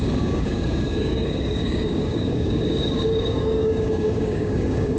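Freight train boxcars rolling past close by: a steady, loud rumble and clatter of steel wheels on the rails, with a faint wheel squeal coming and going.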